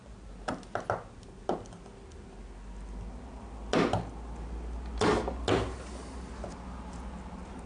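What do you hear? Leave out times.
Sharp, irregular clicks and knocks of steel linear bearings being handled and pressed into a mounting block on a wooden table, a few of them loud.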